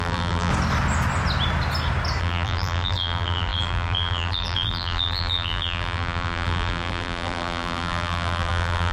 Strzeszyn district, Koszalinska Street - vintage car
Originally wanted to record muffled sounds of a radio playing in a parked car. You can hear a bit a the beginning of the recording. But the traffic was heavy and the person left the car anyway. Kept recording for a minutes. Mainly cars passing by, a few strollers. All of the sudden a vintage car appeared from a forest road - chugging engine and a weird horn. (sony d50)
Poznań-Jeżyce, Poland, 30 May 2018, 10:13